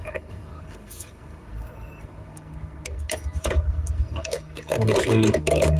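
Scattered light plastic clicks and taps as fuel hose quick-connectors are handled and pushed back onto a diesel fuel filter housing, over a faint steady low hum.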